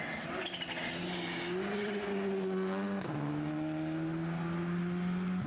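Rally car engine accelerating hard through a bend, its note climbing, then dropping sharply at an upshift about two and a half seconds in, with another shift in pitch near the end.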